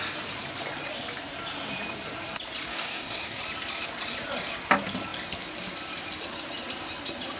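Steady running water, like water pouring or flowing into a pool, with a single sharp knock about four and a half seconds in.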